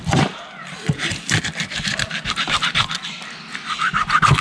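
Knife scraping and sawing through a large neduva fish as it is split in two along its thick backbone, with a sharp knock just after the start and irregular scratching after.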